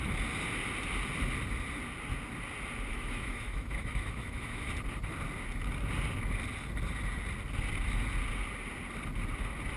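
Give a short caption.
Airflow buffeting the microphone of a paraglider pilot's camera in flight: a steady rushing rumble with hiss that swells and eases.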